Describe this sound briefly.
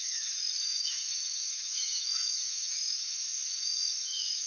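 Insect chorus.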